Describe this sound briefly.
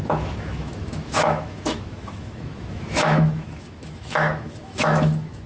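A kitchen knife slicing tomatoes on a wooden cutting board.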